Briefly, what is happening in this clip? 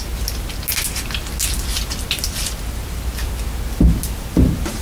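Clear glitter slime being stretched, folded and squeezed by hand, giving faint squishes and sharp little clicks and crackles.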